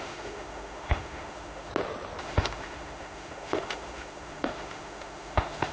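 Aerial fireworks bursting: a string of about nine sharp bangs at uneven spacing, some close together in pairs.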